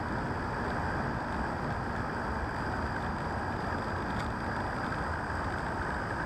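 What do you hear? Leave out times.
Airflow rushing past an RC P-51D Mustang model with its electric motor and propeller running, as heard through its onboard FPV camera: a loud, steady howl during the low landing approach.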